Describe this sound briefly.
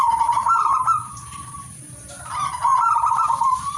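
Zebra dove (perkutut) singing.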